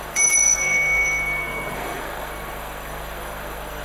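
Altar bell rung by the server during the silent Canon of the Mass, signalling a moment at the altar. Two or three quick strikes come about a third of a second in, then a high, clear ring fades away over about two seconds.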